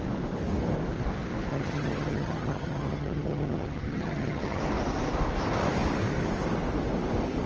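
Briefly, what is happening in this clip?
Small waves lapping and washing over a rocky reef shelf.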